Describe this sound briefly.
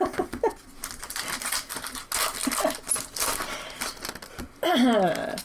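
Foil Pokémon booster pack wrappers crinkling and tearing open, with quick clicking and rustling.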